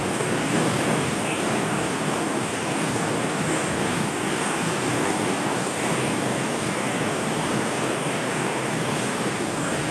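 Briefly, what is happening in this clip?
River water flowing, a steady and even rushing.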